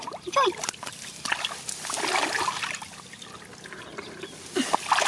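Hands churning and slapping shallow muddy water while groping in the mud for catfish, with irregular splashes and trickling water. The splashing swells about one and a half seconds in and again near the end.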